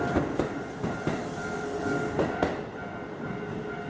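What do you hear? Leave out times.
Keisei 3600 series electric train pulling out and running past, its wheels clicking over the rail joints.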